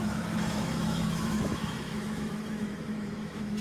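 An engine running steadily at idle: a constant low drone that holds one pitch, with a light knock about halfway through.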